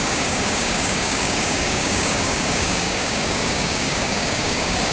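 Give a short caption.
Muddy floodwater from a cloudburst rushing down a swollen mountain river in a loud, steady, unbroken rush.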